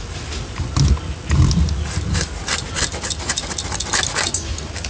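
A knife cutting into a green capsicum held in the hands, giving a quick run of sharp, crisp clicks from about two seconds in, after a few dull handling thumps about a second in.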